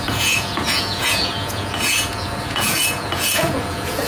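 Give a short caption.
A metal kitchen utensil scraping and clinking in irregular strokes during food preparation.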